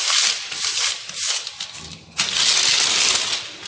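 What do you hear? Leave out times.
Baking paper rustling and crinkling in repeated strokes as a wooden rolling pin rolls over it and hands press it flat on dough sandwiched between the sheets.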